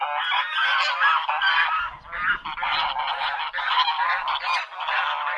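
A flock of geese honking, many loud calls overlapping without a break, starting a moment in.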